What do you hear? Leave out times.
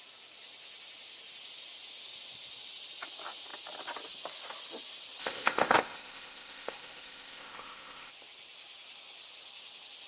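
A steady high insect chorus that slowly swells and fades. Over it, a metal-cased tape measure clicks and rattles.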